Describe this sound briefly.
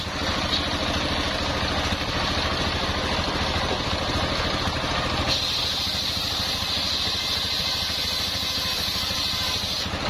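Stationary diesel engine running steadily, belt-driving a homemade table circular saw that is ripping coconut-palm timber into beams.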